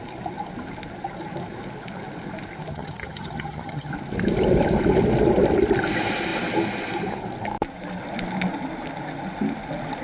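Underwater sound heard through a diving camera's housing: a steady low water rush with faint scattered clicks. About four seconds in, a scuba diver's exhaled breath bubbles out of the regulator with a loud rush for about three seconds. A sharp click comes near the end of the bubbling.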